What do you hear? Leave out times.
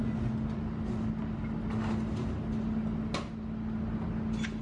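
A steady engine drone with a constant low hum, with several sharp metal knocks and clanks from panels being worked on as a funfair ghost train is dismantled.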